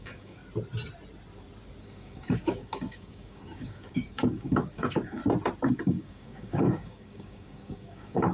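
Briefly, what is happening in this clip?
Scattered knocks, taps and scuffles of cats playing on a concrete floor.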